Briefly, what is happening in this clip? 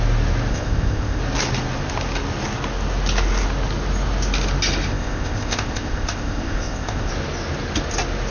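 Handling noise from a car stereo unit and its wiring harness: scattered light plastic clicks and rustling of cables, with a few sharper clicks.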